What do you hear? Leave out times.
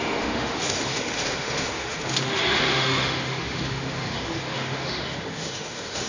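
Water trickling and splashing.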